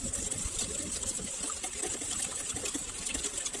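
Wire whisk beating a thin milk-and-cream dressing in a stainless steel bowl: a rapid, uneven clatter of the tines against the metal.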